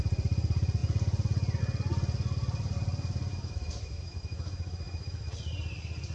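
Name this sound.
vehicle engine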